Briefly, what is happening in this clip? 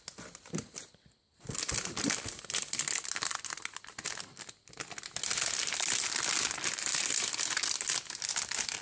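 A baby crinkling a foil-lined plastic snack bag in her hands.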